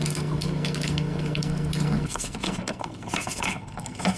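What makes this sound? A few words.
scrub brush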